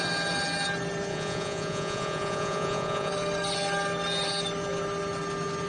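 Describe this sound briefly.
Desktop CNC router's spindle running steadily as it carves a wooden rod turned on the rotary fourth axis: a constant whine with cutting noise.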